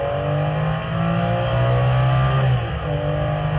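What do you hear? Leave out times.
Porsche 997 GT3 RS flat-six engine under hard acceleration, heard from inside the cabin.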